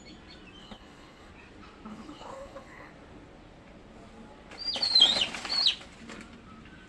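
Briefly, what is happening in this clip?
Chickens in a yard: a few faint high chirps.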